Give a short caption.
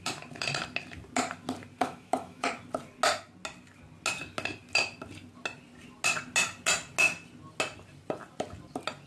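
Metal spoon striking and scraping against the inside of a glass mixing bowl as cake batter is scraped out.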